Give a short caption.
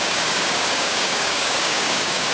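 Waterfall and its stream cascading over rocks: a steady, even rush of falling water.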